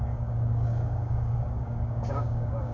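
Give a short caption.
Steady low hum of an idling vehicle engine, with no change through the pause.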